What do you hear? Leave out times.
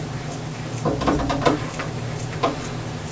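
Plastic aqua leash stirring water in a small plastic Sea-Monkeys tank. It gives faint, scattered clicks and taps as it knocks against the tank and the plastic treasure chest.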